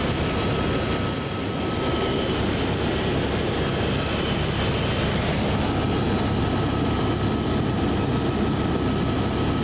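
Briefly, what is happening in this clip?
Steady cabin noise of a Eurocopter AS350 helicopter in cruise: rotor and Turbomeca Arriel turbine, heard from inside the cabin.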